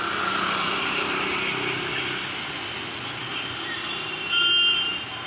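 Steady outdoor background hum, with a short, high, pitched sound about four and a half seconds in that is the loudest moment.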